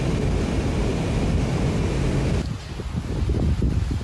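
Wind buffeting the microphone: a steady rumbling hiss that drops off sharply about two and a half seconds in, leaving a few irregular low gusts.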